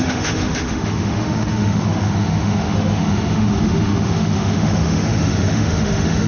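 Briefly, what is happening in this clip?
Turkey strips and diced peppers frying in a non-stick pan.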